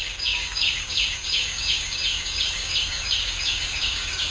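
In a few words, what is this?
insect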